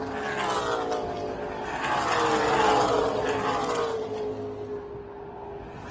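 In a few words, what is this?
race car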